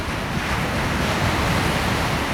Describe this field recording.
At the beach, Sound of the waves, Zoom H2n MS+XY